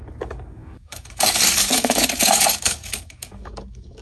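A hand rummages through a plastic bin of small pink pieces, and for about a second and a half they clatter in a dense rattle of many small clicks. Before that, a few light taps.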